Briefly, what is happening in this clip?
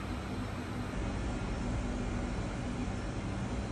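A steady low mechanical drone.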